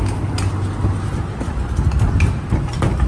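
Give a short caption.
Kitchen utensils clicking and scraping irregularly against a bowl or mortar as a salad is mixed, over a steady low rumble.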